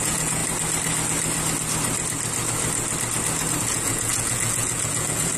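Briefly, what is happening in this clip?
Toyota Kijang Super's carburetted four-cylinder petrol engine idling unevenly.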